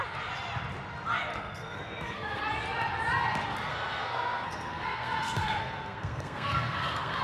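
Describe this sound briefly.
Indoor volleyball rally in a large, echoing hall: the ball being hit.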